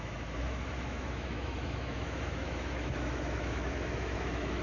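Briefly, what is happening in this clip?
Diesel engine of a Caterpillar 426F backhoe loader running under work.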